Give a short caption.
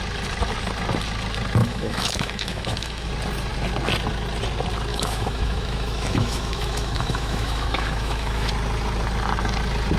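Maruti Suzuki Swift DDiS diesel car creeping over loose river stones: a steady low engine hum with scattered clicks and knocks of stones crunching under the tyres.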